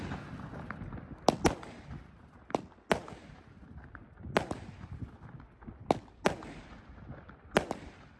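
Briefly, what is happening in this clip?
A small 16-shot consumer firework cake firing its shots one after another.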